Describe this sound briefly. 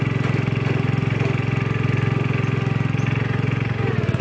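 1974 John Deere 140 garden tractor's engine running steadily while the tractor pushes dirt with its front blade.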